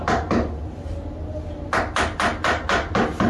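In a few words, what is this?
hammer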